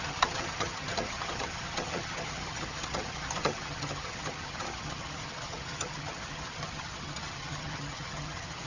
Sound effects > Other
It's raining softly outside and the drops hit the window lightly.